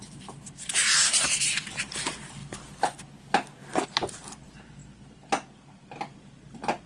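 Pages of a paperback book being turned by hand: a paper rustle for about a second, then a string of sharp, irregular paper flicks and taps that thin out toward the end.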